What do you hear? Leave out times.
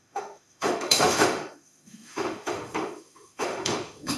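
Kitchen utensils knocking and clanking, among them a metal spoon stirring in a steel pan of bottle-gourd curry: a string of about ten sharp knocks.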